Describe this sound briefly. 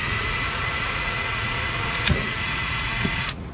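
Electric drill running, its whine rising as the motor spins up, boring a hole through a plastic dash bezel.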